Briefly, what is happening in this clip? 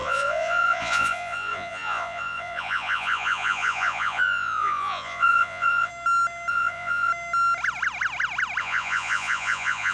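Police car sirens cycling through a slow rising-and-falling wail, a fast yelp and a steady pulsing tone, with two sirens overlapping at times.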